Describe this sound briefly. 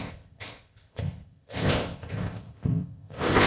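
Cordless impact driver hammering a screw through a garage door's torsion-spring end bracket into the wood framing. It runs in bursts.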